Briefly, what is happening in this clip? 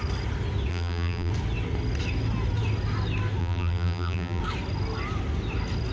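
Small birds chirping and twittering in the trees.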